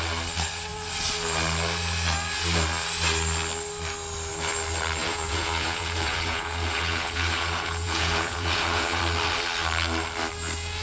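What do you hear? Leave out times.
Synergy 516 electric RC helicopter, driven by a Scorpion 4020 motor, in flight.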